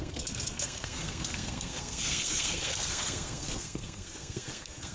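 Wind buffeting the microphone of a handlebar-mounted camera on a mountain bike riding rough dirt singletrack, with a steady low rumble and scattered clicks and rattles from the bike over bumps. A brighter hiss rises for a couple of seconds around the middle.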